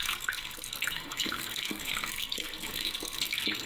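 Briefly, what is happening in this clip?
Water running from a tap into a bathroom washbasin, with scattered small clicks and knocks of things handled at the basin.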